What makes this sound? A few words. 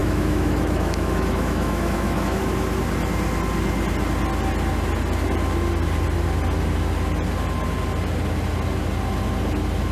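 diesel locomotive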